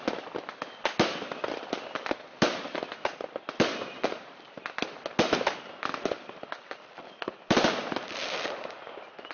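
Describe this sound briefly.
Aerial fireworks bursting: a continuous run of sharp bangs and crackling.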